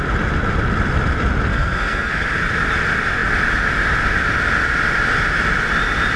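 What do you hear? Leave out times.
Motorcycle running on the move, engine and road noise steady, with a high steady whine throughout.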